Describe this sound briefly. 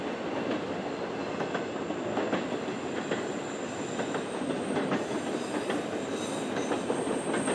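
Freight cars of a long CN train rolling past: a steady rumble of steel wheels on rail with frequent clacks as the wheels cross rail joints.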